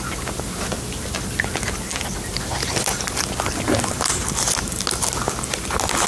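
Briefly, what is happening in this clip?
A foil treat packet crinkling while a cat crunches treats taken from the fingers.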